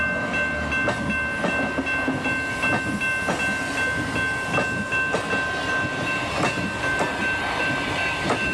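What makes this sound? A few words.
level crossing bell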